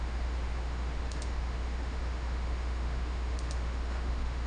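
Steady low hum with faint computer mouse clicks: two quick pairs of clicks about two seconds apart.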